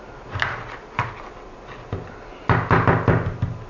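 Wooden coloured pencils clacking and knocking against each other and the work surface as one is picked out: a few single knocks, then a quick run of clacks about two-thirds of the way in.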